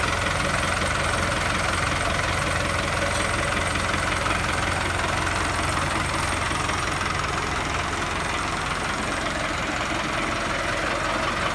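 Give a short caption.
Fiat Fiatagri 80-90 DT tractor's four-cylinder diesel engine idling steadily.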